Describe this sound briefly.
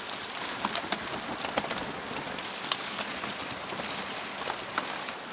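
Water splashing and running in a steady hiss.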